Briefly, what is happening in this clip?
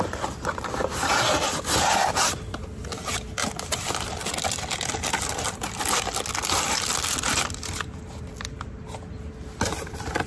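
Cardboard speaker box and its packaging being handled and opened: scraping of cardboard flaps, paper inserts and plastic bags rustling and crinkling, with many irregular small clicks and knocks.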